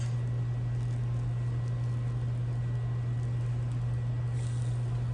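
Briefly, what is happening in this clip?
A steady low hum, with a few faint light clinks of a metal spoon against a skillet as pan sauce is spooned over a steak.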